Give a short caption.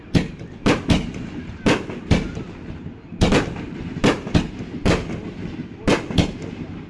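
Aerial fireworks shells bursting overhead.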